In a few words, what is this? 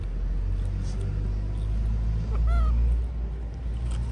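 animal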